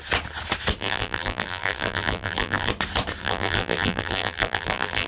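A deck of tarot cards being shuffled by hand: a steady run of crisp card clicks, about five a second.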